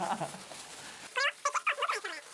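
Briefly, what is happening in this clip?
Aluminium foil crinkling and crumpling in handfuls while voices chatter, both sped up by fast-forward playback so the voices come out squeaky and high-pitched.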